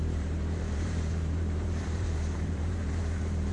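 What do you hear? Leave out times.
A small boat's motor running steadily under way.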